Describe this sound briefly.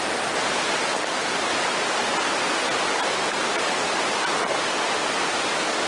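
Rocky mountain creek rushing steadily over boulders and riffles.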